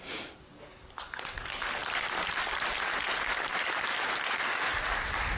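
An audience clapping, starting about a second in and going on steadily.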